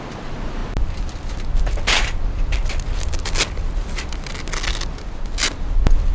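Rustling and scraping of a grey fabric pouch being pulled out and smoothed flat on pebbles by hand, in a handful of short bursts, with a sharp click about six seconds in. A steady low rumble sits underneath.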